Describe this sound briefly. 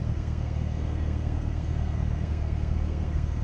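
Cessna 172S's four-cylinder Lycoming engine and propeller droning steadily, heard from inside the cabin.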